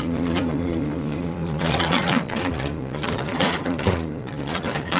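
JCB backhoe loader's diesel engine running at a steady speed while the backhoe digs, with several sharp knocks and scrapes as the bucket works into the soil.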